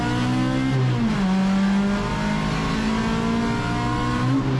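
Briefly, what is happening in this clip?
Fiat Uno race car's engine heard from inside the cabin, revving hard and dropping back over and over as the car accelerates between corners.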